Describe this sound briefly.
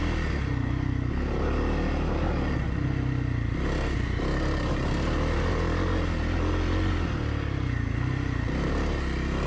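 Kawasaki KLX300R dirt bike's single-cylinder four-stroke engine running while riding a trail.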